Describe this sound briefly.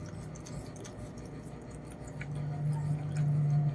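Lhasa Apso mother licking and chewing at her newborn puppy: a run of small wet clicks and smacks.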